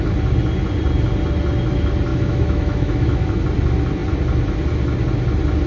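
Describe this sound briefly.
LiAZ-5292.21 city bus's diesel engine running steadily, a low even hum heard from inside the passenger cabin.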